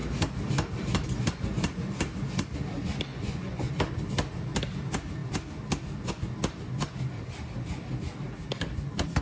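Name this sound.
power hammer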